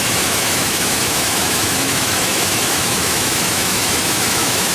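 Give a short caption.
Loud, steady rush of a waterfall's falling water, heard from right behind the curtain of water.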